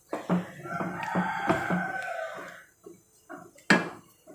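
Wooden spatula knocking and scraping against a nonstick pan while thick semolina kesari is stirred, with a sharper knock about three and a half seconds in. Behind it, from about half a second in, a long wavering pitched call lasts a second and a half.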